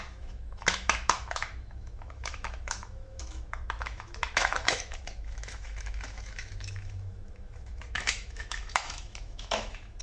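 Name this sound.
plastic handling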